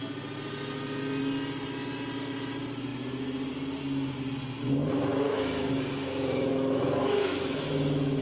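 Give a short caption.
Off-road 4x4's engine revving, its pitch rising and falling as it works.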